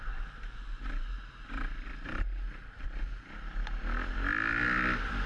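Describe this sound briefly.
Off-road motorcycle engine revving up and easing off again and again under the rider's throttle.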